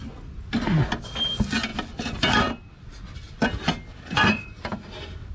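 Aluminium intake tube clinking and scraping against the throttle body and engine parts as it is handled and set into place, in two irregular spells of metallic knocks.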